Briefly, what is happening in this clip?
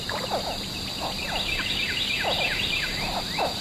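Wetland chorus.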